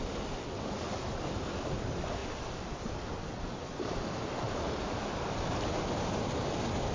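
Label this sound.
ocean waves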